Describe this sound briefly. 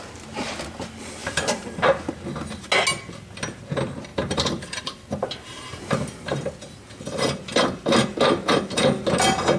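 Hand wrench working a mower blade bolt under the deck.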